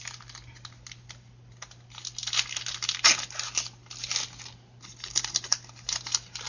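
Foil wrapper of a Pokémon trading-card booster pack being torn open and crinkled, in several bursts of crackling rustle with short pauses between; the loudest comes about three seconds in.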